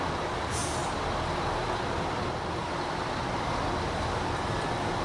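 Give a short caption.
Heavy diesel lorries (articulated tractor units with trailers) running and pulling away slowly, a steady engine rumble, with several short sharp air-brake hisses.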